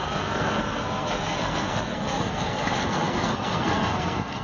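Steady outdoor street ambience of a busy square: a continuous, even noisy rumble and hiss with no distinct events.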